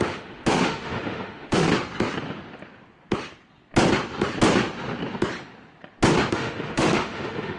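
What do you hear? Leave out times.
A 49-shot, 30 mm calibre Brocade War 49 firework cake firing.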